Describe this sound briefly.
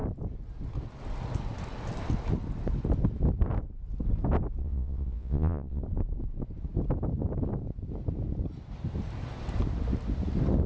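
Strong wind buffeting the microphone in irregular gusts, over the sound of a freight train's cars rolling past on the track.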